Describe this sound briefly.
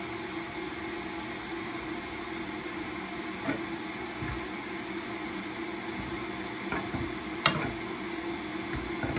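Ramen in a pan on a gas hob with a steady hum and hiss under it, and a few light knocks of a utensil against the pan as the noodles are stirred.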